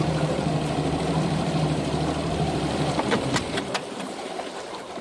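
Bass boat's outboard engine running at low speed with a steady low drone, which falls away about four seconds in, followed by a few sharp clicks.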